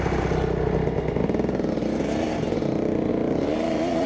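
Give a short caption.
Dirt bike engine heard from the rider's own bike.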